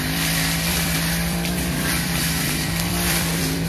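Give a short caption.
Two-stroke '328' backpack brush cutter running at high throttle with a long 45 cm blade, its engine pitch dipping and recovering as the blade cuts through weeds and grass.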